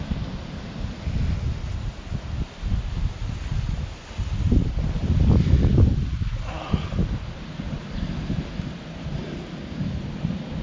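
Wind buffeting the camera microphone in uneven gusts, a low rumble that is loudest about halfway through.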